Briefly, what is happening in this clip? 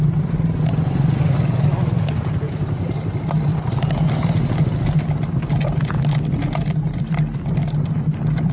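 VSETT electric scooter on the move.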